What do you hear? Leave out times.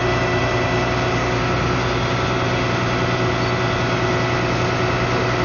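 Fire truck engine idling steadily, a constant drone at one pitch.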